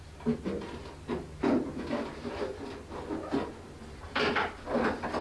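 Carbon fiber rear wing being handled and set down onto its metal uprights: several short knocks and clunks, the loudest near the end.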